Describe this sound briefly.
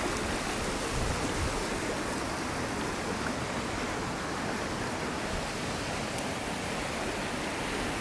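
Flood-swollen river rushing steadily over rapids, a continuous sound of fast water.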